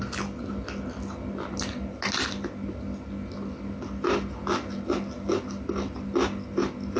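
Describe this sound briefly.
Close-miked chewing and crunching of food.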